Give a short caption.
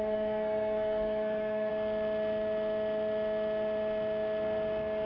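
RC model plane's electric motor and propeller, heard from a camera mounted on the plane, whining at a steady pitch at cruise throttle.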